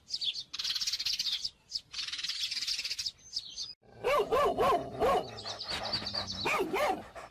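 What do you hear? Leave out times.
A quick succession of different animal sounds: bursts of short, high chirps like bird calls, pitched calls with sweeping curves in pitch, and stretches of hiss-like noise in between.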